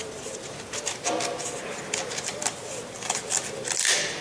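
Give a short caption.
A kitchen knife cutting and peeling the tough rind off a tagiri fruit: scattered small scrapes and ticks.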